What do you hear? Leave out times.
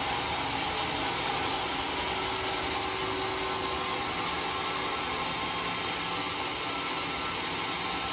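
Band sawmill running steadily, its band saw blade cutting lengthwise through a log to slice off planks.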